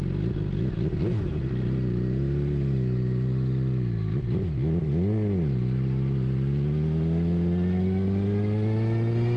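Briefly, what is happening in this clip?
2007 Suzuki GSX-R 750's inline-four engine, heard right at its Yoshimura R55 slip-on muffler.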